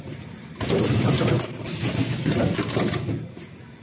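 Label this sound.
welding machine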